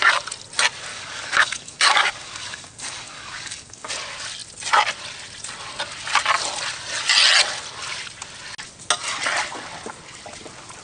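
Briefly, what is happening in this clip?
A bare hand mixing wet rice grains with a green liquid in a large aluminium pot: irregular rustling and squishing of the grains.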